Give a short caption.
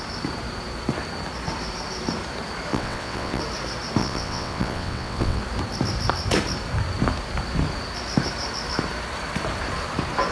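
Night insects calling: a steady high trill.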